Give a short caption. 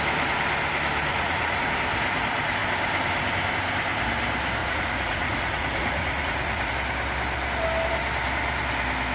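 Diesel locomotive and flatcar passing close by on the track.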